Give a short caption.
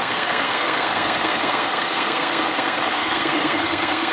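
Electric drill driving a homemade scroll saw, its motor running steadily as a whine over the saw's mechanical rattle.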